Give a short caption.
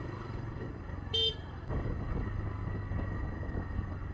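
TVS Raider 125 motorcycle running steadily on the road.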